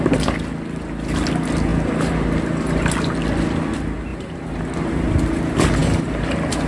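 Cut cubes of aloe vera gel being washed by hand in water: water sloshing and trickling as the pieces are rubbed and stirred to rinse off their slime.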